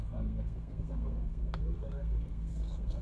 Plänterwald, Berlin - BVG ferry boat, jetty, people waiting
people waiting at jetty, for public transport ferry boat over river Spree.
(tech note: SD702 DPA4060)
22 April 2012, ~16:00